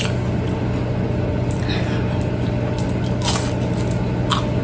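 Crisp fried spring roll being bitten and chewed close to the microphone: scattered short, sharp crunches over a steady low hum.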